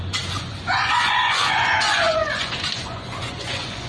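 A rooster crowing once, starting about a second in: one long call lasting nearly two seconds that drops in pitch at the end.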